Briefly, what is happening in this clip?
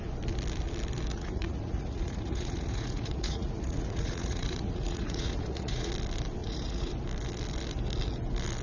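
Long fingernails scratching over the textured, studded handle of a makeup brush in many short, dry scratching strokes.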